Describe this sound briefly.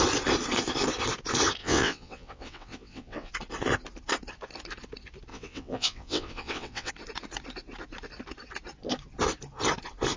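Close-miked eating sounds: chewing and slurping of noodles and sauce, with many sharp clicks of chopsticks against a ceramic bowl.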